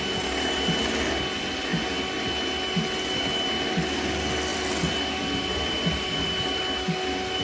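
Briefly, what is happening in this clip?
Electric hand mixer running steadily at a raised speed, its beaters whipping heavy cream in a glass bowl, with a steady high motor whine over the whir.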